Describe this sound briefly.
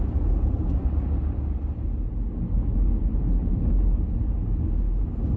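Car driving along a road: a steady, heavy low rumble.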